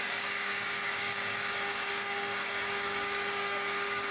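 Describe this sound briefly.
CNC engraving machine's high-speed spindle running with a steady whine while a small engraving bit cuts into a wood board, with a steady hiss over the whine.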